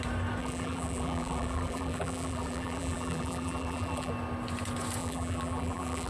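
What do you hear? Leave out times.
Small clicks and taps of the LG GU230's plastic slider housing being handled and fitted in gloved hands, over a steady faint hum.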